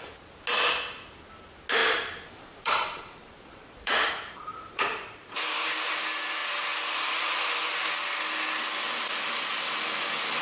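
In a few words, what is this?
angle grinder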